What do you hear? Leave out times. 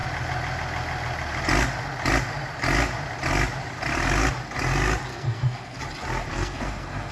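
Deutz-Fahr AgroStar 6.31 turbocharged tractor engine idling steadily.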